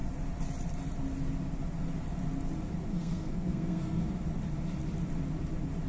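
Steady low rumble with a faint hum on an oil tanker's bridge in heavy seas, the ship's machinery and the storm mixing into one continuous drone, heard from inside the wheelhouse.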